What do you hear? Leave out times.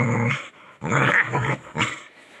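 A dog growling in a string of long, drawn-out growls separated by short pauses.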